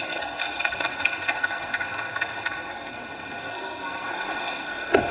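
A single sharp thud of a steel-tip dart striking a Winmau Blade 6 bristle dartboard about five seconds in, over the faint murmur of a large hall.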